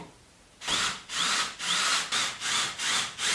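Cordless drill driving screws through a plywood boom into a wooden gear hub, in a quick run of about eight short bursts starting about half a second in.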